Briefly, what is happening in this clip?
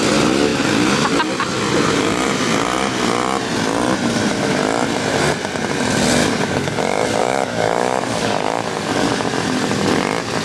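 Several vintage snowmobiles racing, their two-stroke engines revving up and easing off over and over, with a few engine notes overlapping.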